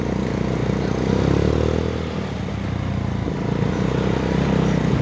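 Motorcycle engine running steadily on the move, easing off briefly about one and a half seconds in.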